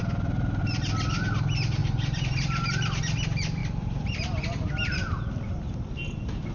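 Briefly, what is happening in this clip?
A bird calling over and over.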